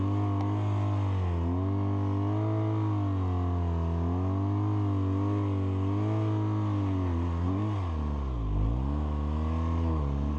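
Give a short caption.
BMW R1200GS boxer-twin engine revving up and down as the throttle is opened and closed over sand dunes, heard from on board the bike. Its pitch rises and falls over and over, with short drops where the throttle is rolled off.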